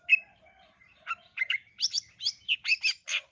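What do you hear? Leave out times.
Long-tailed shrike (cendet) singing.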